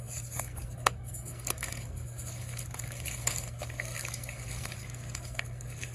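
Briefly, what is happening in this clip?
Blocks of dyed gym chalk being crushed and crumbled by hand, a steady crumbling crunch with now and then a sharper crack as a chunk snaps. A steady low hum runs underneath.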